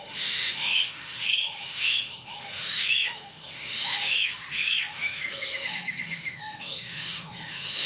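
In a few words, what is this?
friarbird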